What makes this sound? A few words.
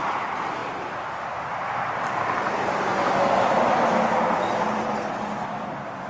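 vehicle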